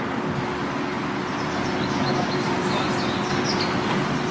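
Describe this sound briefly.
Small birds chirping in several short bursts over a steady outdoor hum of traffic-like noise.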